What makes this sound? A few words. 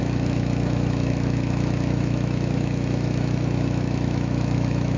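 outboard motor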